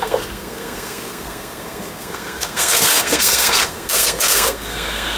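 Handling noise from swapping a part on a resin statue: one longer rub about two and a half seconds in, then a few short, quick scrapes.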